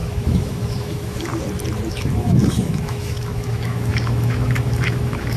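Beagle eating grass: a run of small crunchy chewing and biting clicks, with a brief louder low thump a little before the middle. A low steady hum sits underneath.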